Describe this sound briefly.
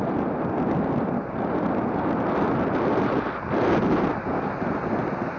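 Heavy wind buffeting on the microphone, mixed with the rolling rumble of an electric scooter riding over a paved path and occasional knocks from bumps.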